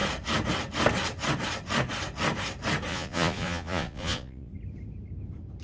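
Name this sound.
hand saw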